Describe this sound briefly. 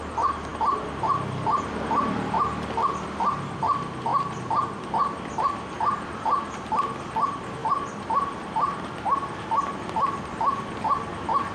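White-breasted waterhen calling.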